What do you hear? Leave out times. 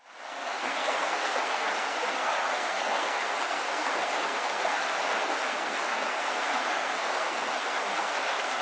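Steady rushing of running water, like a stream.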